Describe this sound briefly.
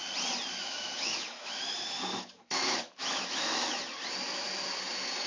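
Cordless drill with a 15 mm Forstner bit boring out the wood plug over a screw in a wooden workbench top.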